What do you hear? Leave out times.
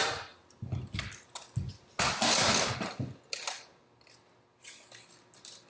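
A toy-weapon play fight: a run of sharp snaps, knocks and thuds from plastic Nerf blasters, a toy sword and quick movement.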